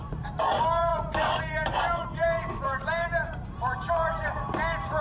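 Speech played through a small speaker, thin and tinny, with a few sharp clicks over it, the sharpest near the end.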